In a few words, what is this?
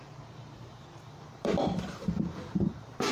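wok and spatula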